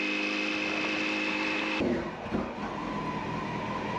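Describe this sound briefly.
Honda CB900F Hornet's inline-four engine running steadily as the motorcycle cruises along a road.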